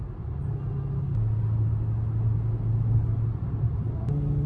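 Car engine and road noise droning steadily inside the cabin while cruising, the low hum shifting in pitch about a second in and again near the end.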